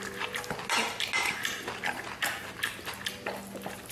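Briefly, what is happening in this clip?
Wooden chopsticks clicking and scraping against a stainless steel bowl as food is shovelled from the rim into the mouth.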